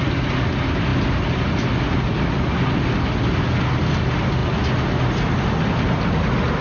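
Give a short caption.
Fortschritt combine harvester at work in a grain field: its diesel engine, header and threshing machinery running steadily as the machine drives close past.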